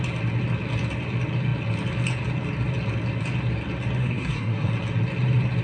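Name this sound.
exhaust fan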